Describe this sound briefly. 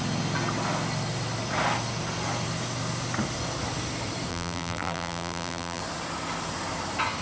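Railway carriages and a wagon rolling past on the track, with irregular sharp clanks from the wheels and couplings over a steady hiss and low rumble.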